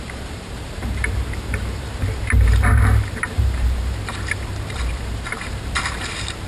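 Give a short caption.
Low wind rumble on the microphone over water, with scattered small clicks and knocks from a fishing reel and the kayak and a few brief splashy swishes.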